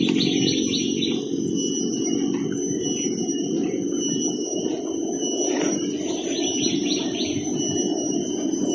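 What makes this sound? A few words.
insects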